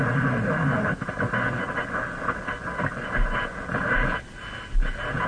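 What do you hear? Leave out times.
Vintage Canadian GE G-40 vacuum-tube radio playing a broadcast station through its speaker, in a thin, narrow band with a faint hiss.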